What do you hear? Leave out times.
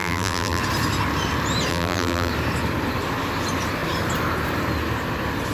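Small birds chirping and twittering in short, scattered calls over the steady noise of road traffic.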